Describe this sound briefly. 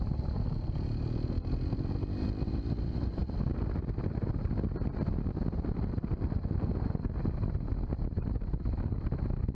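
2004 BMW R1200GS flat-twin engine running under way, heard from on the bike, its pitch rising and falling a few times as the revs change through the bends. Road and wind noise fill in underneath.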